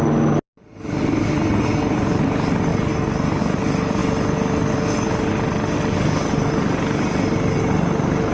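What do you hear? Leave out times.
HAL Light Combat Helicopter flying low, its rotor and twin Shakti turboshaft engines giving a steady loud drone with a high whine.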